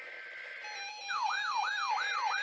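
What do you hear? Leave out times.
NOAA Weather Radio Emergency Alert System tones for a severe thunderstorm watch. There are three short screechy SAME data bursts.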